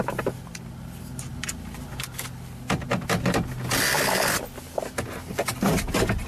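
Cordless drill-driver and hand work removing a truck's factory radio: scattered clicks and knocks of the socket on the 7 mm screws, a short loud burst of the driver about four seconds in, then knocks and rattles as the radio is pulled out of the dash.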